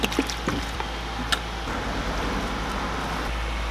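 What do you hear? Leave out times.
A few light clicks and taps of cooking utensils against a steel pan and a plastic tub, over a steady background hum and rumble.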